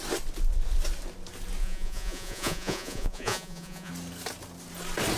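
Large, heavy cardboard box being tipped over and laid flat on a table. Rumbling cardboard scraping and handling at first, then a few sharp knocks as it settles.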